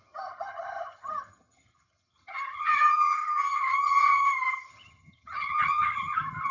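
Roosters crowing three times in turn: a short crow about half a second in, a long drawn-out crow of about two seconds, and another near the end. A low rough rumbling noise runs under the last crow.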